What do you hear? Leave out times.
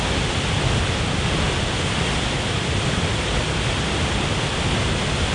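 A waterfall plunging into a churning pool: a steady, unbroken rush of falling water.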